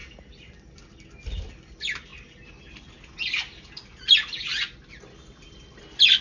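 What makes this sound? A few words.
budgie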